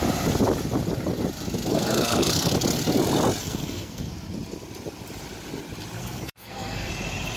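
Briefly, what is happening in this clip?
Classic cars driving slowly past on a street with their engines running, mixed with voices.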